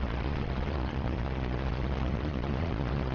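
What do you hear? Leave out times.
1967 Triumph T100R Daytona's 500cc parallel-twin engine running at a steady cruise on the road, its exhaust note mixed with wind and road noise.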